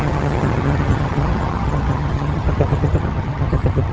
cologne, aachenerstrasse, small dog
kleiner dackel mit klingelndem halsband, läuft und pinkelt auf den bürgersteig, läuft weiter
soundmap nrw: social ambiences/ listen to the people - in & outdoor nearfield recordings